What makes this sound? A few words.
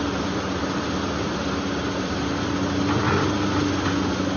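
toy excavator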